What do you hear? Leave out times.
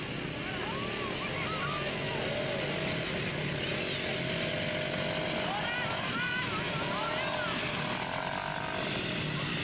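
Quad bike (ATV) engine running as the machine is ridden, its pitch rising and falling with the throttle, with voices calling out now and then.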